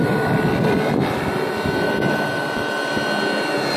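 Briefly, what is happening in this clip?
Electric RC helicopter (Align T-Rex 550 DFC) flying, its motor and rotor whining steadily.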